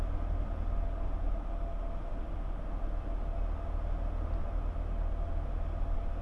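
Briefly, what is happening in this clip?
Bristell light aircraft's engine and propeller running steadily, heard inside the cockpit.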